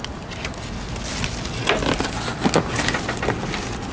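Light handling knocks and clicks, one sharper about two seconds in and a few smaller ones after, over a steady background hiss.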